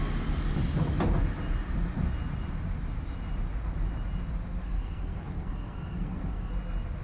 The crowd, The distance of the Buddhist Puja chanting voice, Construction noise, Binaural recordings, Zoom H4n+ Soundman OKM II
Taitung County, Taiwan